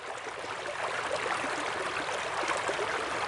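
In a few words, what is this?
stream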